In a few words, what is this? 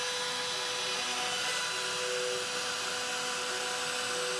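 router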